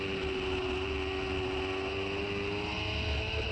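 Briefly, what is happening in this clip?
Sport motorcycle engine at high revs on track, its note climbing and falling with the throttle and gear changes.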